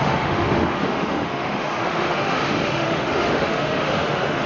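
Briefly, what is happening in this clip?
Delta Airbus A320-212's twin CFM56 turbofan engines running at taxi idle as the airliner taxis, a steady jet engine noise.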